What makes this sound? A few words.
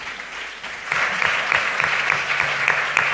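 applause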